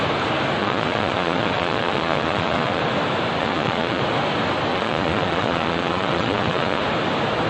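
Muddy flash-flood torrent rushing down a street, a steady, unbroken noise of fast-moving water.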